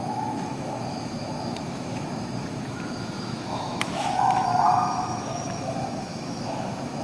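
Outdoor ambient noise with faint high insect-like chirping that comes and goes. About three and a half seconds in there is a sharp click, followed by a brief louder sound lasting under a second.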